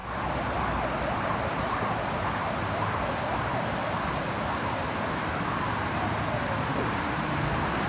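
Steady outdoor street ambience: an even hiss with a low rumble, with faint brief rising and falling pitches in the middle of the sound.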